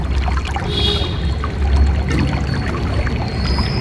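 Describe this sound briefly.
Stainless steel bowls handled on a wet tiled floor, with water trickling and dribbling as they are tipped. A few clinks of the steel vessels are heard.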